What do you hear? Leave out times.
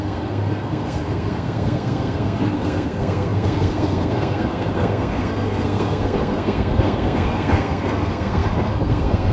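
Double-stack intermodal freight train rolling past.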